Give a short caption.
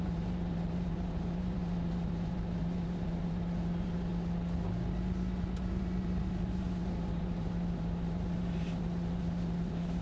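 Orion VII (07.501) diesel-electric hybrid city bus running with a loud, steady drone that holds one low pitch, with fainter steady hums above it.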